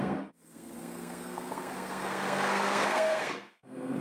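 2003 Ford Mustang Cobra's supercharged 4.6-litre V8 running at a steady pitch, with road and wind noise growing steadily louder over about three seconds. Brief dropouts to silence fall just after the start and near the end.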